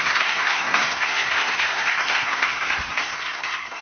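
Audience applauding, a dense patter of many hands clapping that eases slightly and then cuts off abruptly near the end.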